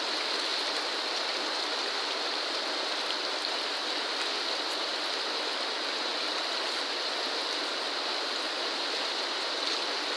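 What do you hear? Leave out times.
Steady rushing of a fast-flowing river.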